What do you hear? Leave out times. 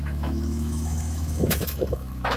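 Bofors field howitzer's auxiliary engine running steadily.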